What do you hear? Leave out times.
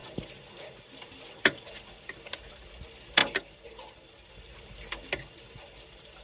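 Heavy rain falling as a steady hiss, with irregular sharp taps of drops striking a surface close by.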